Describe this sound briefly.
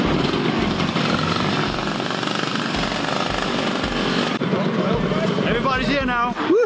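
A group of motor scooters riding past one after another, small engines running steadily, with voices mixed in.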